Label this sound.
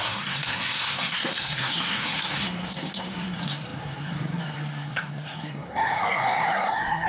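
rooster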